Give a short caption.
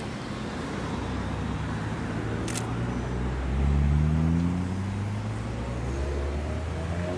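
Road traffic passing close by on a highway: vehicle engines rising and falling in pitch as they go past, several times over.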